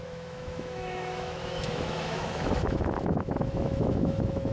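Cat 259D compact track loader running under load, its engine and hydraulics giving a steady drone with a held whining tone as it lifts a full bucket of dirt and drives with it. The rumble grows louder and rougher about two and a half seconds in.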